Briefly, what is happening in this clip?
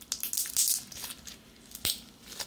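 Hands squeezing and kneading a blob of blue slime: three short bursts of wet crackling squelches, with several sharp pops in between.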